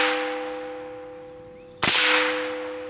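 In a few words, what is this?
rifle gunshots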